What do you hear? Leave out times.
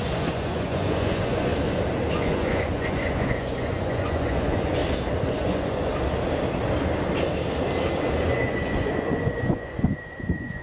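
Freight train of autorack cars rolling past: a steady rumble with high wheel squeal and some clickety-clack from the wheels.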